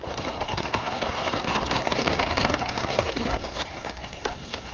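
Toy radio-controlled off-road car driving over dry leaves and gravel: its small electric motor and plastic gears whir and rattle, with a dense crackle of leaves and stones under the tyres.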